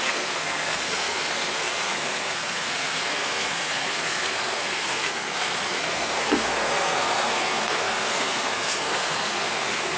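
Steady rushing water noise, with a soft knock about two-thirds of the way through and a sharp click about a second later.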